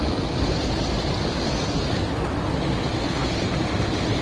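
Shallow stream water rushing and splashing around a man wading and scooping with a round hand net, with wind rumbling on the microphone.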